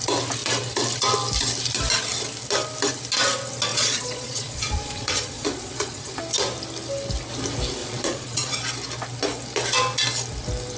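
Chopped onion and garlic sizzling in melted butter in an enamel pot, with a steady high hiss. A spoon stirs through them, clicking and scraping against the pot at irregular moments.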